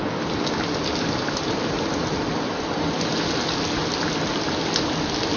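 Potato-and-vegetable nests deep-frying in hot oil in a pan: steady sizzling and bubbling with small scattered crackles as a fresh batch cooks.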